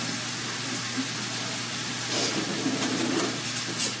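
Food sizzling in a frying pan on a gas stove, a steady hiss. A few light knocks and clatters of kitchenware in the second half.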